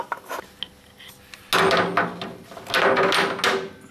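Oil filter on a motorcycle engine being loosened with a filter socket and turned off by hand: a few sharp clicks, then three longer spells of scraping and rattling of metal on metal.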